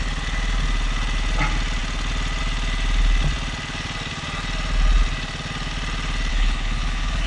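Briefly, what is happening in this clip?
Single-cylinder KTM 500 EXC dirt bike engine running at low trail speed, heard from the rider's helmet, with the other rider's motorcycle ahead.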